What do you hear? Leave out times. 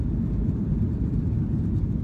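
Boeing 737-800 at takeoff power, heard inside the passenger cabin: its CFM56-7B engines and the wheels on the runway make a steady, loud, deep rumble that does not change.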